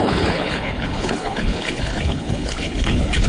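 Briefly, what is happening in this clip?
Water sloshing and splashing against a small boat.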